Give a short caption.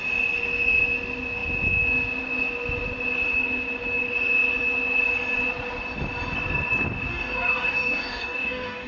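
Wheels of a Rhaetian Railway electric railcar train squealing on a curve: a steady high-pitched squeal over the low rumble of the train on the rails.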